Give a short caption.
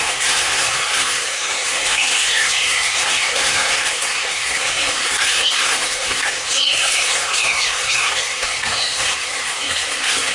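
Fabric cover of a collapsible steel-frame wardrobe being pulled down over the frame: faint rustling and scraping with scattered clicks and a few short squeaks.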